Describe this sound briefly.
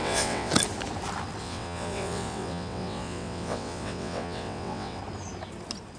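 Light knocks and clicks of a child's plastic toy tea set and mud cakes being handled on a stone, over steady outdoor background noise.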